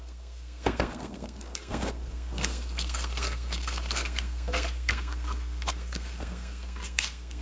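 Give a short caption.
Scattered light clicks, taps and a few thunks of a screwdriver and fingers working in a laptop's open underside, as the hard drive's single retaining Phillips screw is removed and the drive is pulled out of its bay. A steady low hum runs underneath.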